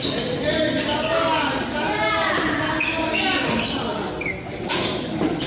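Badminton rally: sharp racket strikes on a shuttlecock at irregular intervals, the loudest near the end, over steady background chatter echoing in a large hall.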